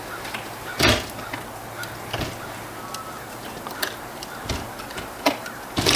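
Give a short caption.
Sharp clicks and knocks of wire connectors being handled and pulled at an RV furnace's control board, about six in all.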